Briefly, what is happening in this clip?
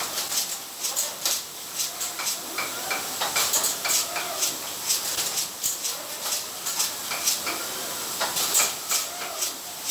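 Automatic bottle-capping line for trigger-sprayer bottles running: steady machine clatter of plastic bottles and parts, with frequent short hisses and clicks in quick, irregular succession.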